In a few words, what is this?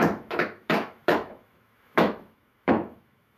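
tap shoes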